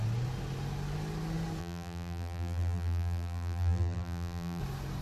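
Off-road 4x4's engine revving up and down as it crawls through deep mud. The pitch rises, falls about halfway through, then climbs again.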